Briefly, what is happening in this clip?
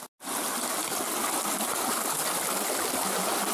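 Steady rush of flowing stream water.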